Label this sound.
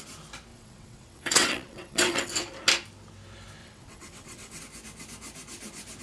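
colored pencil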